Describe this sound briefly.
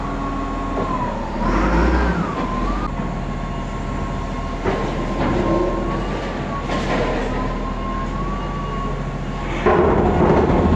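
Large industrial machinery running with a steady hum and a high whine.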